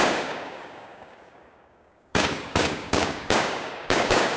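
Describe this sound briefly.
Comet Blue Night Fire firework battery, a 21-shot cake, firing: sharp bangs, each with a fading echo, in quick runs.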